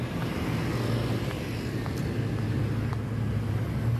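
Street traffic: a motor vehicle's engine running with a steady low hum, growing a little louder after about a second.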